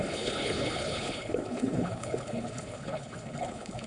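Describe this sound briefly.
Scuba breathing through an open-circuit regulator, heard underwater.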